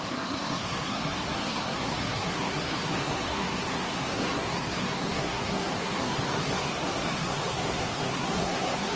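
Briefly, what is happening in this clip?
A rocky mountain stream rushing over boulders and small cascades.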